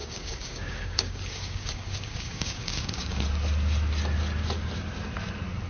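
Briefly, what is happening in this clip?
Hand screwdriver with a Torx T20 bit backing the mounting screws out of a lawn mower carburetor.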